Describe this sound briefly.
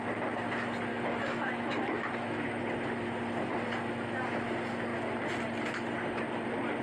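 Diesel railcar of the Echigo Tokimeki 'Setsugekka' resort train running at speed, heard from inside: a steady engine and running hum with scattered clicks of the wheels over the rail.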